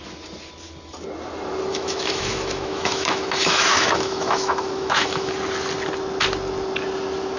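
Paper instruction sheet rustling as a page is turned, with light clicks and taps of small metal chassis parts handled on the work table. A steady hum comes in about a second in.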